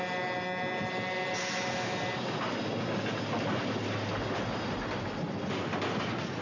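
A road train's air horn blares as the truck smashes into a light aircraft, and about one and a half seconds in comes a crash of tearing, crumpling metal. The horn stops soon after, and the heavy trailers rumble and rattle on past through the wreckage.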